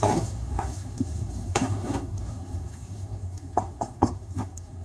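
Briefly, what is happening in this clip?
Wooden spatula knocking and scraping against a frying pan as rice is stir-fried: a run of irregular clicks and taps.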